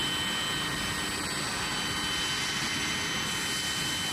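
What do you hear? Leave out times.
Steady machine noise of a running steel-bar induction hardening and tempering line: a drone with a constant high-pitched whine.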